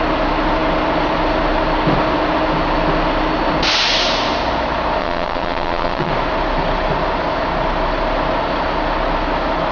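2019 Mack MP8 13-litre inline-six diesel engine running steadily at idle, with a sudden hiss of released air partway through that fades away over about a second.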